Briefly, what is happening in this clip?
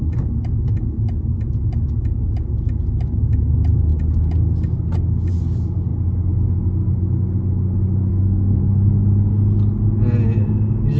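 Car engine and road noise heard from inside the cabin.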